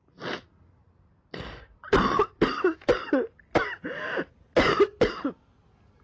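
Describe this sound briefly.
A person's short, breathy vocal bursts, about ten of them in quick irregular succession.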